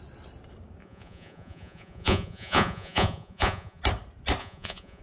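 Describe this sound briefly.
Hammer blows on a slotted steel angle bracket used as a makeshift chisel, driving it into a transformer's winding to cut out the copper. Sharp metallic strikes come in runs.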